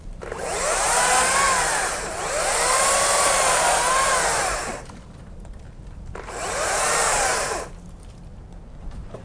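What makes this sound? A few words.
chainsaw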